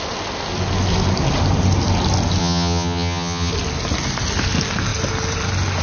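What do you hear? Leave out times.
Porgy frying in hot oil in a pan, a steady sizzle.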